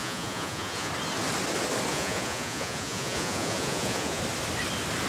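Sea surf washing against the rocks below a cliff, a steady rushing wash that swells a little about one and a half seconds in, mixed with wind noise on the microphone.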